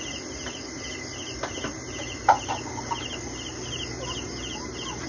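Night insects chirping in a steady rhythm, about two pulses a second, over a continuous high-pitched insect hiss. A single sharp click sounds about two seconds in.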